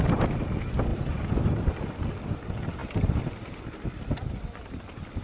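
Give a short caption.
Wind buffeting the microphone over the rattle and knocking of a mountain bike riding rough downhill trail, with dense irregular knocks throughout.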